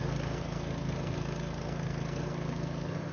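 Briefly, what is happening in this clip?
Craftsman 26-inch two-stage snowblower running steadily under load as it clears and throws snow.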